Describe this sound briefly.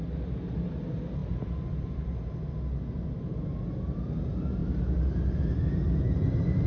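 Embraer E190's GE CF34 turbofan engines spooling up to takeoff thrust, heard from inside the cabin.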